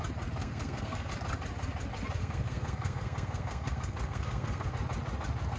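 Single-cylinder diesel engine of a công nông, a home-built Vietnamese dump truck, chugging as it hauls a load of earth, with a steady, rapid thudding beat. It gets a little louder about two seconds in.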